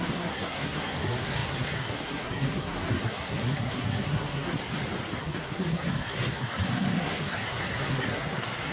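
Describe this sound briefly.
A car wading through floodwater: continuous rushing and splashing of water pushed aside by its wheels and body, with wind buffeting the microphone in irregular gusts.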